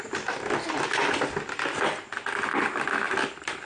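Clear plastic blister packaging of a trading card box being handled and pulled at: a few sharp plastic clicks and crackles, the loudest three about a second apart near the middle.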